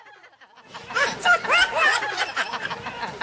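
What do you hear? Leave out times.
People laughing and shouting excitedly.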